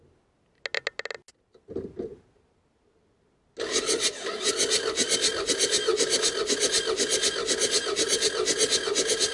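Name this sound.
engine cranking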